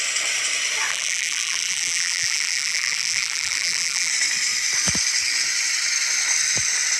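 Motorised toy train running along plastic track: a steady whir of its small motor and gears, with a few light clicks.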